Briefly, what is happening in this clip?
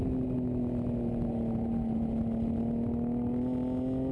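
1988 Toyota Supra's 7M-GE 3.0-litre straight-six running hard on track through a CX Racing aftermarket exhaust, heard from outside the driver's door with wind rush.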